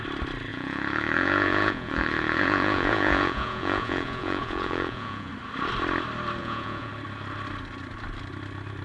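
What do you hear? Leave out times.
A 140cc Atomic pit bike's single-cylinder four-stroke engine being ridden hard over a dirt track. It revs up and drops back in repeated surges as the rider works the throttle and gears. Rattling and clatter come from the bike over the rough ground.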